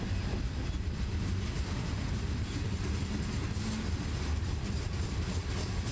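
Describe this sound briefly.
Freight train's tank cars and covered hoppers rolling past close by: a steady rumble of steel wheels on the rails, with scattered clicks as the wheels pass over rail joints.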